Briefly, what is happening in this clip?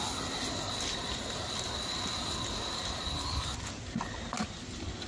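A garden hose spray nozzle runs with a steady hiss and a faint high whistle as water rinses a dog's soapy legs.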